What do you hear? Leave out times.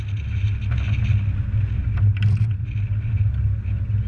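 Suzuki Samurai 4x4 driving along a road, its engine and road noise a steady low drone. It is picked up by a GoPro in its closed case on the bonnet, so the sound is not quite right.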